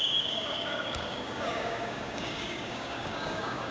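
The bout's start signal, a steady high whistle-like tone, trails off in the first second or so. It leaves the noise of a sports hall with indistinct voices and one low thump about a second in.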